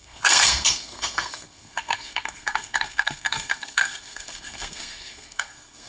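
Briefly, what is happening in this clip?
Small hand roller run along a freshly hot-glued rug edge, making a quick run of light clicks and taps.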